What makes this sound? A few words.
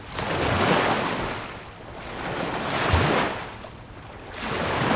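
waves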